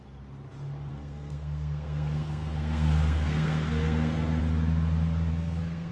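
A motor vehicle's engine going by, with a low steady drone that swells to its loudest about halfway through and then fades.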